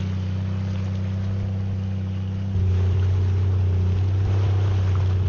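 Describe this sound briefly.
A Jeep's engine runs steadily at low speed under load as it tows a stuck SUV through mud on a strap.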